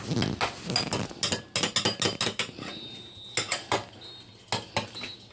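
Metal spoon stirring and scraping in a clear container of microwave-steamed egg, with a run of irregular sharp clinks and clicks.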